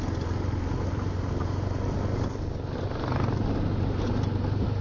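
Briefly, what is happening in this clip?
Motorcycle engine running under way.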